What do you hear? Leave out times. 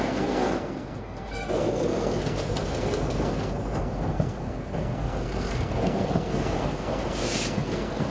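Freight cars, an autorack and a lumber-loaded flatcar, rolling past at close range as the train backs up: a steady rumble of steel wheels on rail with clacking over the rail joints. Brief high wheel squeals come through now and then.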